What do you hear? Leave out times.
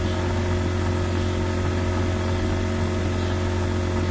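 Steady low electrical hum with several faint steady tones above it, like mains hum on a microphone.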